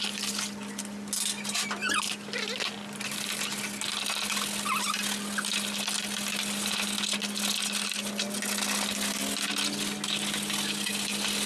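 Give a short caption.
Sponge scrubbing a metal amplifier chassis panel in a plastic basin of soapy water: irregular rasping strokes, splashes, and small metallic clinks and knocks as the panel shifts against the basin. A steady low hum runs underneath.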